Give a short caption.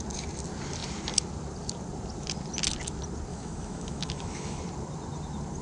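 Steady low rumble of wind on the microphone, with scattered small clicks and ticks as gloved hands handle the fishing line and lure.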